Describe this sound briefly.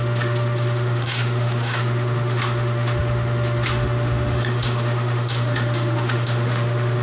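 Close-up eating sounds of raw cabbage being chewed, with irregular crunches, wet clicks and mouth smacks.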